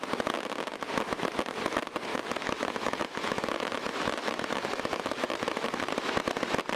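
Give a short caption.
Fireworks going off in a dense, unbroken run of rapid bangs and crackling.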